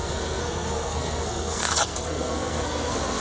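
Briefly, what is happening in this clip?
Rooftop air-conditioning unit running: a steady mechanical noise with a constant low hum.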